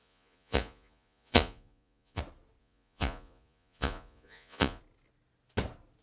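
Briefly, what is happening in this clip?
Silicone loaf mould full of freshly poured cold process soap being lifted and tapped down hard on the table, knocking out air bubbles. A few light knocks come first.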